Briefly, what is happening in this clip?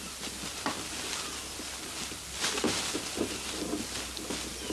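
Scattered light knocks, clicks and rustles of things being handled, over a faint low hum.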